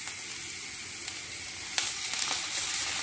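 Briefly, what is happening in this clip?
Chopped onion and garlic sizzling in oil in a nonstick frying pan.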